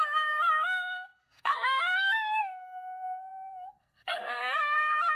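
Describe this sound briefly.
A small long-haired dog howling.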